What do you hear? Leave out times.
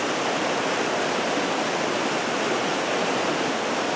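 Glacier-fed mountain stream rushing over rocks in whitewater: a steady, even rush of water.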